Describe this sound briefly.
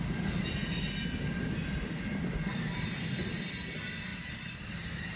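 Freight cars of a CN freight train rolling steadily past: wheels rumbling on the rails, with many high-pitched steel wheel squeals held over the top.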